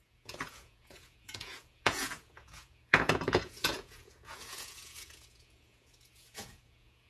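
Chopped cabbage being gathered off a wooden cutting board by hand and with a knife: scattered knocks and scrapes on the board and rustling leaves, with a louder run of clatters about three seconds in.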